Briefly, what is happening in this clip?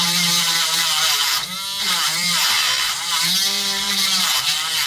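Small handheld rotary tool with a cheap, blunt grinding bit whirring as it grinds into a miniature's face, its pitch sagging and picking up again over and over as the bit is pressed in and eased off.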